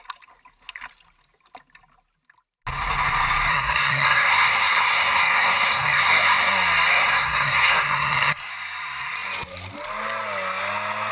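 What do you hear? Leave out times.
Kawasaki JS550 stand-up jet ski's two-stroke twin running hard, its pitch rising and falling over and over as the throttle is worked, over the rush and spray of water against the hull.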